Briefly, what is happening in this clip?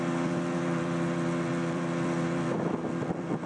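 Outboard motor of a small river boat running at a steady cruising speed, its even hum shifting slightly in pitch a few times, over a constant hiss of wind and water.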